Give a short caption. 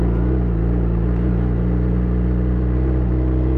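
Kawasaki ZX-10R's inline-four engine running through a loud exhaust.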